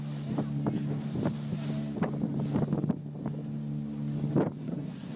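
A small wooden boat's motor runs steadily while the hull slaps through choppy waves, with irregular splashes of spray and wind buffeting the microphone.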